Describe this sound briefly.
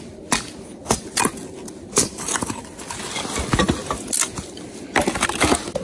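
Hatchet splitting dry wooden boards into kindling.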